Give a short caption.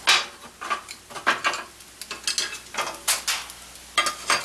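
Metal clanking on a cast-iron wood stove as the fire is stoked and the lid is worked.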